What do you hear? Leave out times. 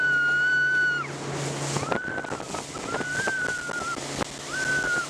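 Speedboat engine droning steadily, with wind buffeting the microphone and water rushing past the hull.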